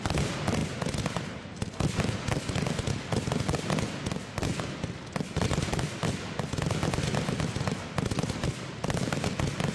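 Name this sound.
fireworks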